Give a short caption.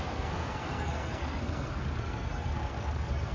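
Busy road traffic.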